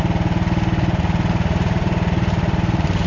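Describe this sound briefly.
Off-road riding lawn tractor's engine running steadily.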